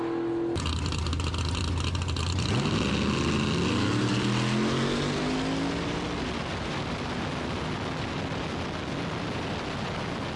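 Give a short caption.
Drag-racing car engines at full throttle, heard in several cut-together clips.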